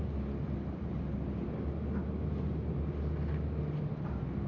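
Engine of the small ferry boat Wakato Maru No. 18, running steadily with a constant low hum, under wind on the microphone and water noise.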